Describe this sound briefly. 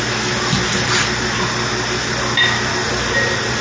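A few scattered light taps of a kitchen knife against a wooden cutting board as orange quarters are trimmed.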